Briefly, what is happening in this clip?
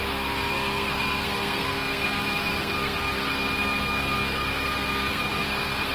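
Steady background hum on the flight deck of an Airbus A320 in the climb: an even hiss with several steady tones underneath, unchanging throughout.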